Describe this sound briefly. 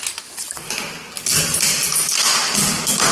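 A string of thumps, taps and clicks with rustling.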